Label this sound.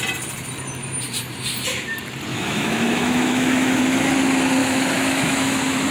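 truck engine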